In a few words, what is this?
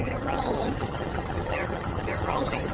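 tractor engine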